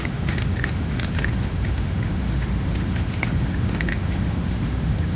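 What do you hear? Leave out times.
Several raccoon dogs eating dry food pellets, with many short irregular crunches and clicks of chewing and of pebbles shifting under them, over a steady low rumble.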